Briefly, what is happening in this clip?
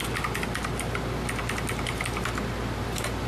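Typing on a computer keyboard.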